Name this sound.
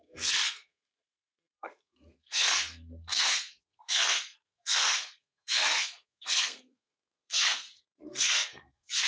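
broom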